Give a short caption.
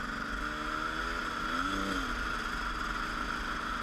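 Freshly rebuilt Yamaha YZ250 two-stroke dirt bike engine under way on the road.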